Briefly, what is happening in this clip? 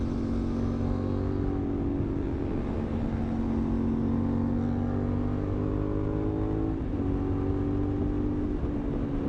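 A CFMoto 450SR's parallel-twin engine running under way. Its pitch rises and falls repeatedly as the throttle opens and closes.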